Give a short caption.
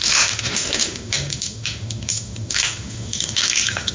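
Close-miked eating sounds: chewing and squishing a cider-flavoured honey jelly from a squeeze bottle, a dense run of small wet clicks and crackles.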